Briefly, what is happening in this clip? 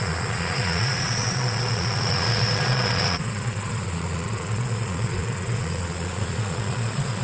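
Palesse GS12 combine harvester running steadily at work in the field, a low engine drone, with insects chirping in the grass.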